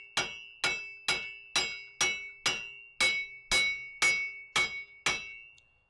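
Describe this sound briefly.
Hammer blows on a truck's front wheel hub assembly: two strikes.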